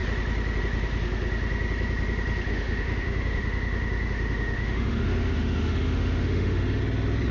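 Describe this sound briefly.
Adventure motorcycle engine running under way on a dirt road, the revs rising and falling with the throttle several times.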